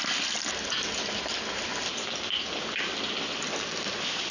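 Radish balls deep-frying in hot oil: a steady sizzling hiss, with a few sharp clicks and pops over it.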